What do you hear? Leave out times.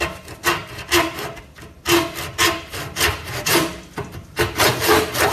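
Old Tramontina western-style handsaw cutting through a green pitanga branch held in a vise, rasping back and forth in quick, even strokes with a few short pauses. The saw binds a little in the cut.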